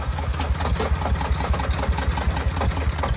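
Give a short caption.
Single-cylinder diesel engine of a công nông three-wheeled farm truck chugging with a rapid, even beat. It is working under load, hauling a bed heaped with soil over mud.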